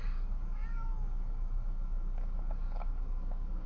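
A car's engine running, heard from inside the cabin as a steady low hum. About a second in there is a short, faint, high-pitched vocal call that rises and falls.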